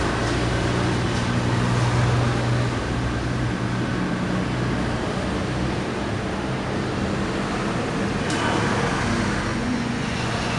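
Street traffic ambience: a steady rush of traffic noise over wet road, with a low engine hum from a vehicle that is strongest for the first few seconds and then fades.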